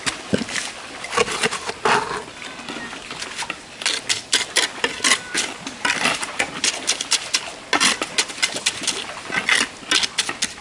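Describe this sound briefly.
Steel bricklaying trowel working mortar on hollow concrete blocks: irregular scrapes and sharp taps and clicks as mortar is spread and the blocks are knocked into place.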